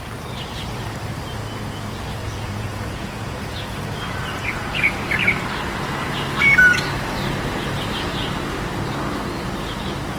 桃米巷, 南投縣埔里鎮桃米里 - Birds call
Birds singing
Zoom H2n MS+XY
Puli Township, 桃米巷31-1號, 17 September 2015